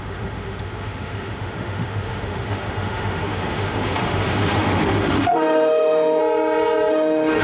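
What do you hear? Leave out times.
A DF7G diesel-electric shunting locomotive approaches with its diesel engine running.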